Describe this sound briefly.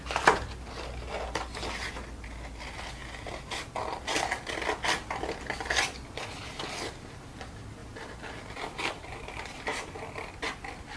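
Scissors cutting through an egg box.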